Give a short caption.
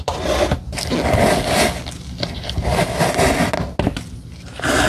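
Flat shoelaces being pulled and slid through the eyelets of a white leather sneaker by gloved hands: irregular short rubbing and scraping strokes.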